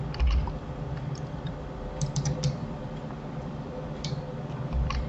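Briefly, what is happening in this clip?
Computer keyboard keys pressed in scattered, separate strokes.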